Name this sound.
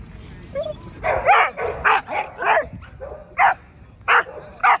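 dog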